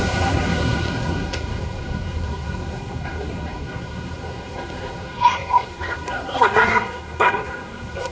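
Honda Gold Wing GL1800 flat-six engines running in a low rumble that fades as the motorcycles ride off. From about five and a half seconds, several short, loud pitched sounds stand out over the rumble, the last one held flat near the end.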